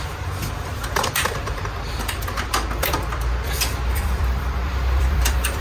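Scattered sharp clicks and taps of cable plugs being pushed into the rear ports of a desktop PC's metal case, over a low rumble that grows louder from about halfway.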